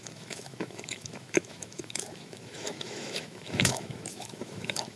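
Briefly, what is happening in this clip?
Edible clay being bitten and chewed with the mouth closed: close, dry crunching made of many small crackles, with a few sharper crunches now and then.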